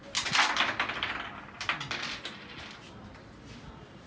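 Carrom striker shot into the wooden carrom men: a dense clatter of pieces clacking against each other and the board's wooden frame, followed by a second, shorter burst of clacks a little over a second later.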